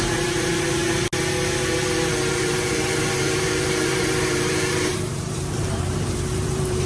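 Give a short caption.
An engine running steadily with a constant hum and a steady tone.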